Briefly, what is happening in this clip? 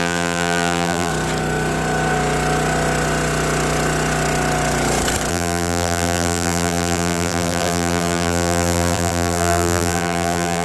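County Line log splitter's small gas engine running steadily while its hydraulic ram splits red oak and maple rounds.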